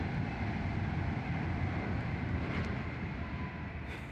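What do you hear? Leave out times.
Train going past.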